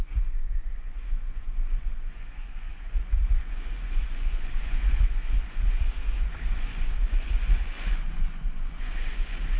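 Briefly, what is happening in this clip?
Wind buffeting the microphone of a mountain bike camera as the bike runs fast down a dirt and gravel track.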